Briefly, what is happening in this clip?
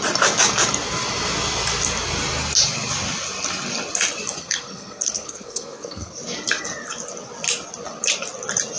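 Close-miked eating sounds: a person chewing grilled skewered street-food meat, with short sharp mouth clicks and smacks at irregular intervals.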